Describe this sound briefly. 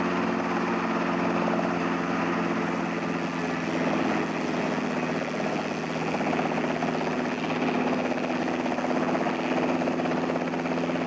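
Robinson R22 helicopter's piston engine and two-blade rotor running as it lifts off and flies away: a steady hum with several engine tones over a rushing noise.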